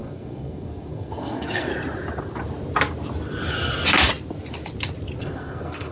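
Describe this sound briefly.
Plastic spring clothes pegs being clipped onto a plastic model kit fuselage to clamp its glued halves: scattered light clicks and brief rubbing of plastic on plastic.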